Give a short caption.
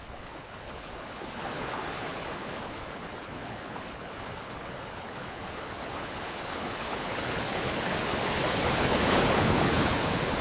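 Ocean surf breaking and washing over a rocky shore.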